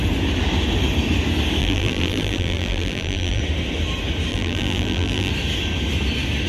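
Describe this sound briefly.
Freight cars of a manifest train rolling past at a grade crossing: a steady, loud rumble of steel wheels on the rails, with a few sharp clanks now and then.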